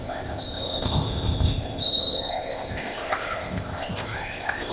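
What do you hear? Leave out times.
Sounds of an indoor volleyball match in a large, echoing hall: players' shouts and calls, sharp ball strikes, and short high squeaks of shoes on the court floor.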